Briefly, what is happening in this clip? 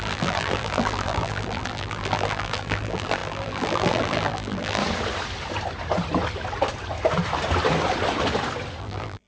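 Shallow pool water sloshing and splashing as two Rottweiler puppies wade and paddle about, with a bird calling in the background.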